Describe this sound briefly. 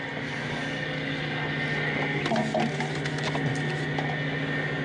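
Steady machine hum holding several even tones.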